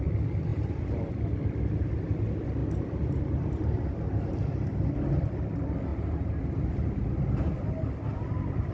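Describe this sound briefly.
Steady low rumble of distant engines.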